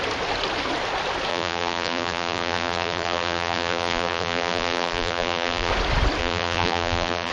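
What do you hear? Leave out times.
Shallow river water running steadily over stony shallows, an even rushing sound.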